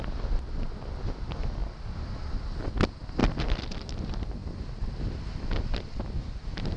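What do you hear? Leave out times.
Heavy truck traffic heard from a moving bicycle, with wind rushing over the microphone.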